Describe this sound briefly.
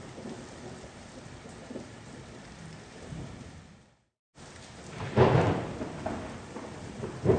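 Thunderstorm: steady rain with loud thunderclaps and rolling rumbles.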